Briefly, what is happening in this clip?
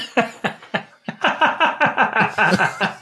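A man laughing.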